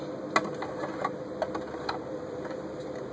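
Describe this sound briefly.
Janome Super Automatic 348 electric sewing machine stitching through fabric in runs.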